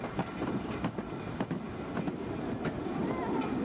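Steam train running, heard from a carriage window: a steady rumble with the carriage wheels clicking and rattling over the rail joints.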